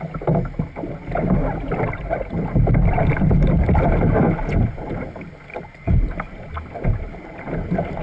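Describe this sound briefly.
Water churning and sloshing around a capsized kayak while a paddler in the water beside it works his way back into the cockpit, heard muffled from a deck-mounted camera under the surface. Irregular knocks of body and paddle against the hull run through it.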